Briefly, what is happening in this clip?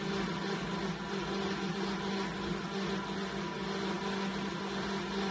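Vertical hydraulic baler's electric motor and hydraulic pump running with a steady hum as the pressing plate rises on its return stroke.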